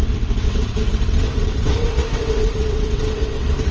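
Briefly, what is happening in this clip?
Rotax 800 two-stroke snowmobile engine idling just after a cold start, its revs wavering up and down.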